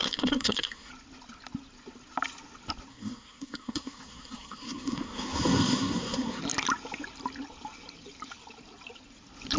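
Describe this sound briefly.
Pool water sloshing and splashing around a camera in an underwater housing as it goes in and out of the water.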